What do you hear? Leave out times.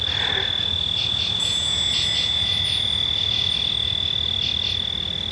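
Steady chorus of trilling crickets, a continuous high pulsing chirr.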